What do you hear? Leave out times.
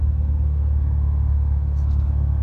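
Cessna 182's six-cylinder piston engine and propeller heard from inside the cabin on the ground after landing: a loud, steady low drone.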